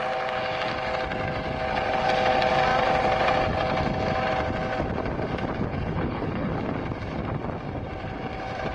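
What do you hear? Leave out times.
US Coast Guard MH-65 Dolphin helicopter hovering and flying low.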